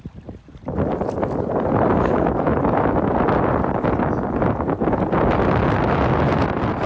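Wind buffeting the microphone: a loud, rumbling rush that comes up about half a second in and cuts off suddenly near the end.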